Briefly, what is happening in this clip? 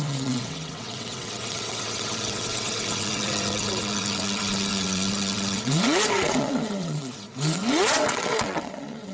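Lamborghini Aventador's V12 engine.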